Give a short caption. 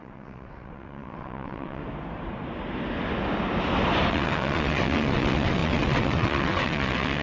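Rushing noise of a passing train fading away.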